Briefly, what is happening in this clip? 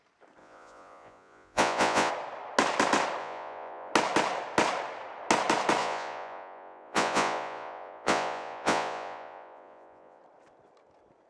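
Semi-automatic AR-style rifle firing about fifteen shots, many in quick pairs, each ringing out.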